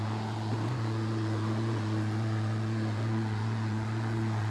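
EGO Power+ battery lawn mower running as it mows grass: a steady low hum from the electric motor and spinning blade over an even rushing noise.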